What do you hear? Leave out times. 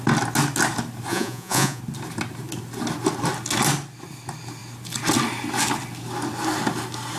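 Duct tape being handled and cut by hand: irregular crackles, clicks and snips as strips are peeled, folded and pressed. A steady low hum runs underneath.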